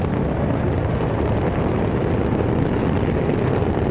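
Antares rocket's explosion and fireball on the launch pad, heard as a deep, steady rumble with no single sharp bang.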